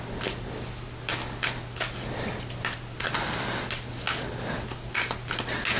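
A deck of tarot cards being shuffled and handled: a faint, irregular string of soft card flicks and taps. A faint steady low hum runs underneath.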